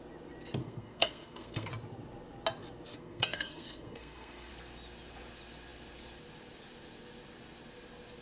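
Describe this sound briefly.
Metal kitchenware clinking.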